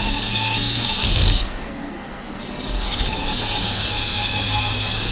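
Small cordless heat gun running in two spells, a steady fan hiss with a thin high whine, cut off about a second in and started again about a second later. It is shrinking heat-shrink tubing onto a wire's ring terminal.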